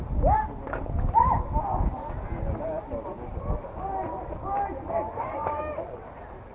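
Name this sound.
softball bat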